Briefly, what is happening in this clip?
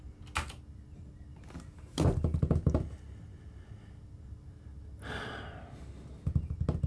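Computer keyboard typing: scattered single key presses.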